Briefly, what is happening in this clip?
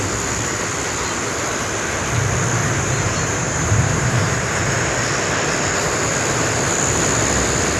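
Outdoor garden ambience with insects chirring in a continuous high steady tone.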